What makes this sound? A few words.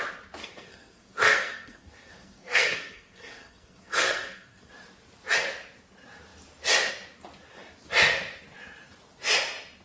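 breathing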